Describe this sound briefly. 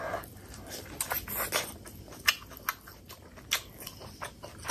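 Close-miked eating sounds: wet chewing, smacking and squelching of fatty pork curry and rice eaten by hand.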